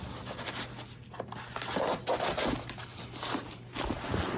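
Rustling and scraping of a nylon backpack and its straps as a machete is slid back into its sheath on the outside of the bag, with a cluster of louder scrapes about two seconds in.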